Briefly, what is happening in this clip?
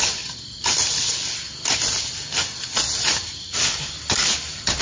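Irregular rustling and scraping strokes.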